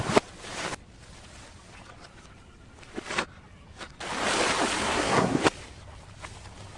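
Bunches of green coconuts falling into a farm canal: two big splashes of water about four seconds apart, with a few sharp cracks.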